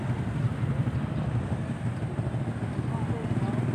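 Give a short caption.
Small engines of motorized three-wheeled tricycles running in the street, a steady low rumble with a fast pulse, with faint voices in the background.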